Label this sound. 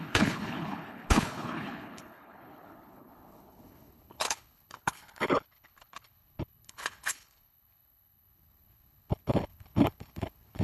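rifle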